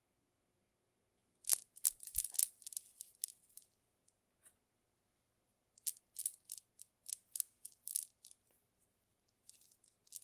Sound effects > Objects / House appliances
Recorded on Yeti Nano. Literally, beads, on a clothing deco.
door, Beads, curtain